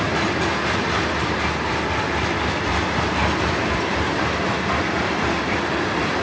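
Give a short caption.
CSX freight train's covered hoppers and boxcars rolling steadily past close by, steel wheels clicking over the rail joints under a continuous rumble and rattle.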